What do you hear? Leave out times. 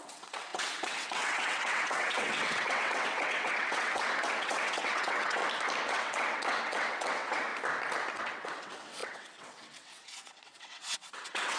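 Audience applauding.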